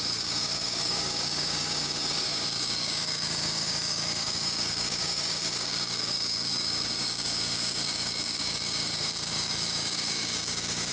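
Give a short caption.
Portable sawmill running and sawing a pine log.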